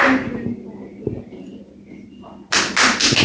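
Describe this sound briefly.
Audience applauding with dense, even clapping.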